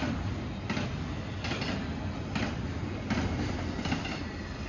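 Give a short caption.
Double-stack intermodal well cars of a freight train rolling past, their wheels clicking over rail joints in a steady rhythm over a continuous low rumble, with a faint wavering wheel squeal.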